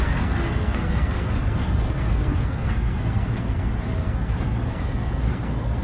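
Steady low rumble of wind buffeting the microphone, with a faint even hiss above it.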